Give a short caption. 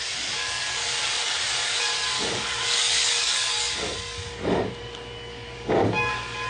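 Steam locomotive No. 18, a 1914 Baldwin, starting away with its train: a loud hiss of steam from the open cylinder cocks.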